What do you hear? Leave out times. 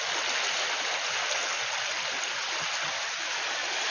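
Steady rush of flowing river water, swelling and easing slightly.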